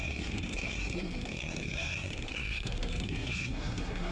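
A boat engine runs steadily under a high whine that comes and goes every second or so, as a Shimano Tiagra 50W lever-drag reel works against a hooked bluefin tuna.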